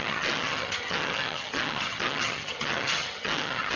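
Step team stepping in unison: sharp stomps and claps about twice a second, each hit echoing briefly in the gymnasium.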